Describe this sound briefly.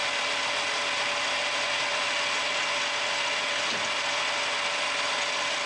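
1982 Colchester 1800 manual lathe running steadily, with a steady whine, while a parting tool cuts off a small tellurium-copper part.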